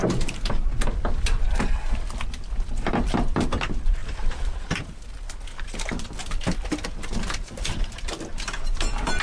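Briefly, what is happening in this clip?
Working deck noise on a cod jigging boat: irregular knocks, clicks and thumps of fish and gear on the aluminium deck, bins and rail, over a steady low rumble of engine and wind.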